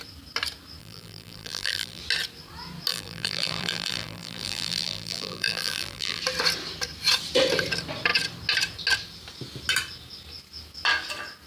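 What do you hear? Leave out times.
Steel dishes clinking: a steel plate knocked and tapped against a steel mixing bowl while gram flour is emptied from it. The clinks are irregular and sharp, coming many times.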